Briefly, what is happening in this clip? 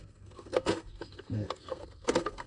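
Spare tractor parts being rummaged in a box: tail-light lenses and fittings clinking and knocking against each other, with plastic wrapping rustling.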